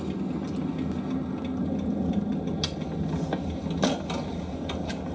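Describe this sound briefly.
Steady low road and engine rumble inside the cabin of a moving vehicle.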